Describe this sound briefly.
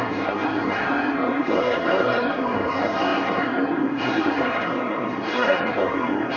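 Church bells ringing in a continuous peal: a large swinging bell struck over and over, its ringing overlapping without a break.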